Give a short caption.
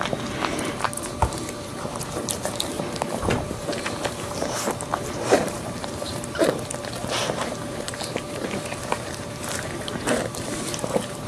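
Maltese mother dog licking and nibbling her newborn puppy to clean it: small, irregular wet licking and smacking clicks, with a faint steady hum beneath.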